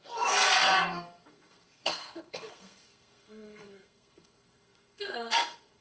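Choir improvising with wordless vocal sounds: loud, breathy, cough-like bursts with gaps of quiet between them. A long burst comes near the start, two sharp short ones follow about two seconds in, then a faint sliding sung note, and another burst near the end.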